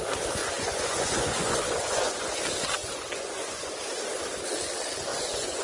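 Lexus LX470 driving away across a snowy field: a distant rush of its V8 engine and tyres that swells over the first two seconds and then slowly fades, with wind buffeting the microphone.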